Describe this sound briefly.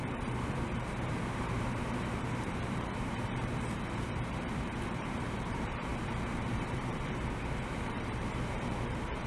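Steady running noise heard inside a Taiwan High Speed Rail 700T carriage travelling at speed through a tunnel: a constant low hum under an even rushing noise.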